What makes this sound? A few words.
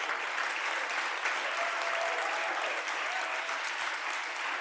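applause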